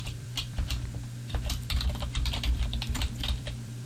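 Typing on a computer keyboard: an irregular run of quick key clicks that stops shortly before the end, over a low steady hum.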